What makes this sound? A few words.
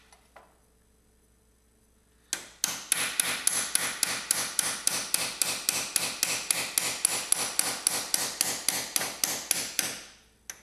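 hammer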